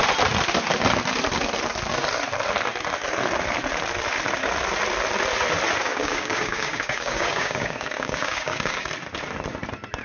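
Firecrackers going off in a dense, rapid, continuous crackle of many small bangs, thinning out and dying away near the end.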